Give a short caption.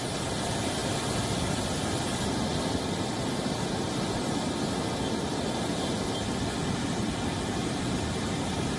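Rushing floodwater of a swollen, muddy mountain river, a steady, even noise without a break.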